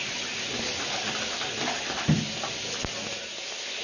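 Soft handling sounds of a wet Shiba Inu being rubbed by hand in a bathtub. A brief low thud comes a little over two seconds in, and a single sharp click about three seconds in.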